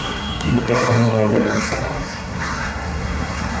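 Crows cawing a few times, mixed with a man's voice.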